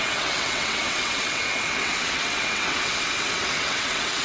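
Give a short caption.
Four Pratt & Whitney JT3D turbofans of a Boeing 707-320C running loud while the jet taxis: a high whine over a steady rush.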